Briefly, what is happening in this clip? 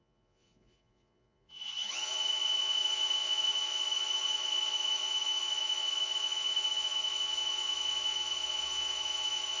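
Cordless drill boring a hole through a plastic trim panel.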